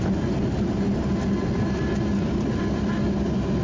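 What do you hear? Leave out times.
Single-engine light aircraft's piston engine and propeller running steadily at low power, heard from inside the cockpit as the plane rolls along the runway after landing.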